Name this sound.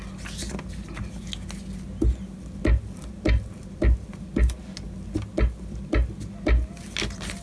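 tapping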